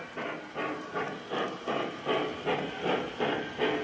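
Model steam locomotive running, its chuffing a steady rhythm of hissy puffs about three a second, with the passenger cars rolling on the track.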